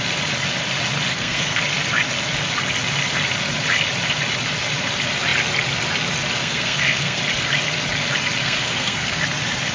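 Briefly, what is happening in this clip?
Marinated steak sizzling in oil and its own juices in a frying pan: a steady bubbling fizz with many small crackles and pops.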